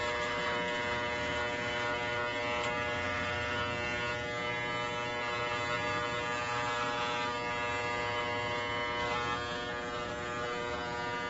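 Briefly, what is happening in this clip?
Cheap corded electric dog clippers buzzing steadily as they trim chest and belly hair.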